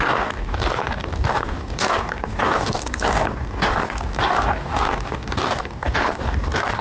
Footstep gravel sneakers
Clean loopable walk on gravel, with a few blades of grass. Shoes: man sneakers.
foot, walking, crunch, foley